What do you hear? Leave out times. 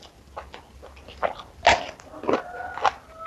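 Close-up mouth sounds of a person eating raw vegetables with rice and salted fish by hand: soft wet chewing and lip clicks.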